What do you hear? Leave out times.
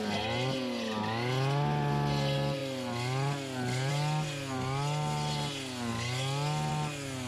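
Two-stroke petrol brushcutter running at high revs while clearing dense weeds.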